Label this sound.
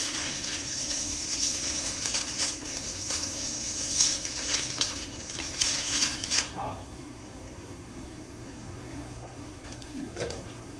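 welding arc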